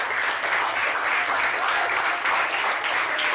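A roomful of people applauding: steady, dense hand-clapping.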